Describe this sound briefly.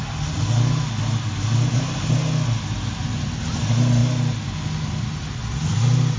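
Red 1969 Chevrolet Camaro restomod's engine idling and being blipped.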